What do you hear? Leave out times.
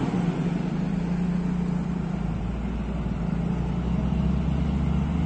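Heavy diesel truck.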